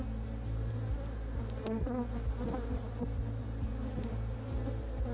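Honeybees buzzing in a steady hum around an open hive, with a few short knocks about one and a half to three seconds in.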